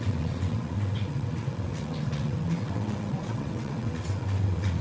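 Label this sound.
arc welder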